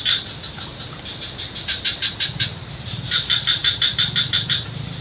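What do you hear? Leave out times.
Dusk chorus of insects and frogs.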